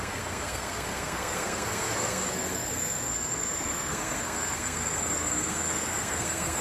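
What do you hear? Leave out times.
City street traffic: a steady wash of passing cars and other vehicles, with a thin, steady high whine above it.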